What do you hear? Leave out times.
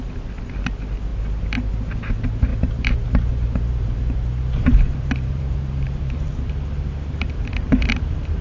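Car driving, heard from inside the cabin: a steady low hum of engine and road, with scattered light ticks and taps and a couple of slightly louder knocks.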